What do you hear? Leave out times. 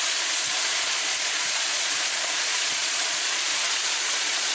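Rice frying in hot ghee and sugar in a nonstick frying pan, stirred with a silicone spatula: a steady, loud sizzle.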